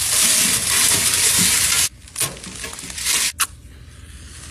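Dry pine needles and small twigs rustling and crackling as they are handled and packed into a tent stove's firebox, then a few sharp clicks or snaps between about two and three and a half seconds in.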